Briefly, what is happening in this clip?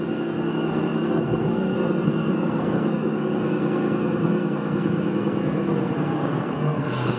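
Steady running drone of the 1:8-scale model vehicle carrying the camera as it drives along the course, with a faint whine that slowly drops in pitch.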